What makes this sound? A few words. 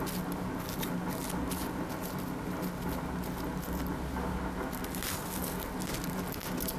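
plastic wrap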